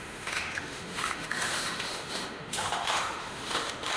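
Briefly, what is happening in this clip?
Quickie Bulldozer push broom's stiff bristles scraping over a dusty concrete floor in a series of pushing strokes, with scattered clicks and rattles from litter being shoved along.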